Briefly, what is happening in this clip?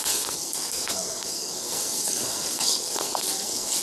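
Footsteps walking through dry brush and leaf litter, with scattered sharp crackles.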